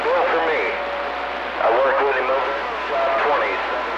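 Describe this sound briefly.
CB radio receiver playing voices from transmissions over a steady hiss of static, with steady whistling tones (heterodynes) running through much of it.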